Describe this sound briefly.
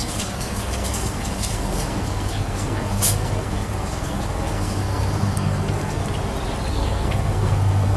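Cat lapping water from a birdbath.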